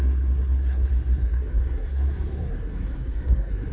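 Steady low rumble of a vehicle driving slowly on a dirt road, heard from inside the cabin.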